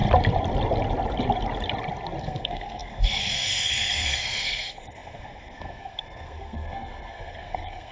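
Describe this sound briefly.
Scuba diver breathing through a regulator underwater.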